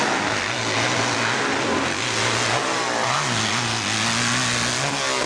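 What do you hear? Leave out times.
Hillclimb racing motorcycle engine revving hard as the bike climbs the hill, its pitch rising and falling over and over.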